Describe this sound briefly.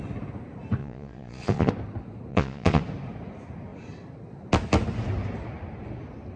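Aerial firework shells bursting over a lake.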